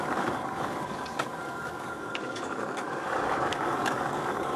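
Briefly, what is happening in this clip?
Skateboard wheels rolling over a concrete skatepark surface in a steady grinding rumble, broken by a few sharp clacks of the board popping and landing.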